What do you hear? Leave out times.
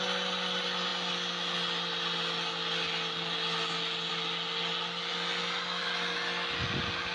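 Electric angle grinder with a sanding disc running steadily while round bamboo pieces are pressed against it to sand them smooth: a continuous high motor whine with grinding hiss, its pitch shifting slightly now and then as the work is pressed on.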